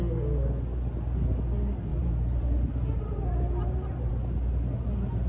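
Busy city street ambience: a steady low rumble of traffic with passers-by talking.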